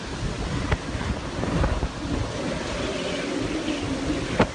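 Hurricane-force wind and driving rain rushing steadily, with wind buffeting the microphone and a faint wavering low howl. Two sharp knocks stand out, about a second in and near the end.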